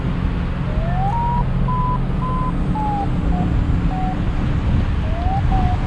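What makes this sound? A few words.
variometer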